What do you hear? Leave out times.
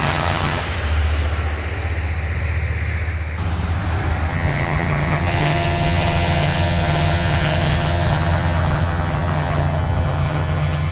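A vehicle running, a steady low engine drone under road and wind noise, with the mix changing abruptly a few times.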